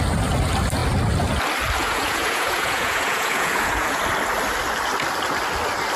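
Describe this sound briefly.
A small river running steadily with a continuous rushing murmur.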